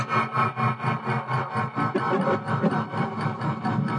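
Percussive experimental techno built from recordings of found metallic objects: a dense, fast run of clicks and knocks over a steady low drone.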